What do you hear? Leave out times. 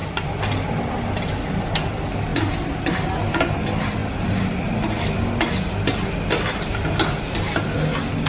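Meat sizzling on a tabletop grill, with frequent light clicks of tongs and utensils against the grill and dishes.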